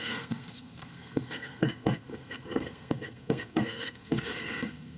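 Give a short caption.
Plastic scratcher tool scraping the coating off a paper scratch-off lottery ticket in short quick strokes, in clusters with pauses between strips.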